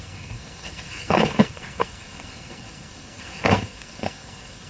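Loose soil tipped from a woven basket lands in a shallow dirt pit: one short rush of falling earth about three and a half seconds in. Two quick knocks and a light tap come a couple of seconds before it.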